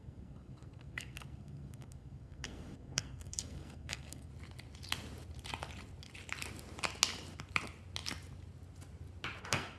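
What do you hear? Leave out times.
Plastic slime containers being handled and opened, and slime squeezed and pulled out onto the tray, with irregular sharp clicks and crackles and a few louder snaps.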